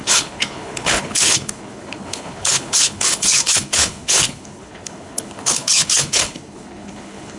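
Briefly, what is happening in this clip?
Cordless drill-driver with a hex bit running the cap screws into a nail gun's top cap.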